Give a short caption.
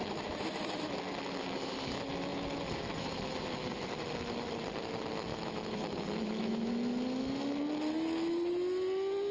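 Racing sport bike's engine heard from on board, with heavy wind rush.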